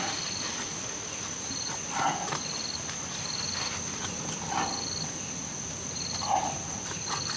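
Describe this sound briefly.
Forest ambience.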